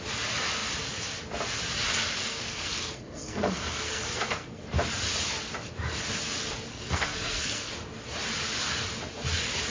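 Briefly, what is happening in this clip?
Printed fabric of a finished skirt rustling and rubbing against a table top as it is smoothed, spread out and folded by hand, in irregular swishing strokes with a few sharp clicks.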